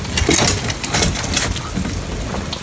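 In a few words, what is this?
ferret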